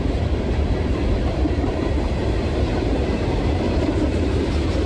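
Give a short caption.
Freight cars of a Canadian National manifest train, gondolas and tank cars, rolling past on a concrete overpass: a steady, loud rumble of steel wheels on rail.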